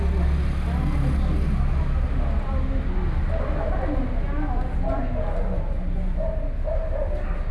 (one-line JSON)
{"title": "Fuxing Rd., Taitung - In the bus station", "date": "2014-01-16 10:26:00", "description": "In the bus station, Traffic Sound, Dialogue among the elderly, Dogs barking, Binaural recordings, Zoom H4n+ Soundman OKM II ( SoundMap2014016 -4)", "latitude": "22.75", "longitude": "121.15", "timezone": "Asia/Taipei"}